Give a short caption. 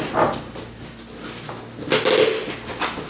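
Cardboard bike-frame shipping box being handled and opened: scrapes, rustles and knocks of the cardboard and its flaps, in a few separate strokes.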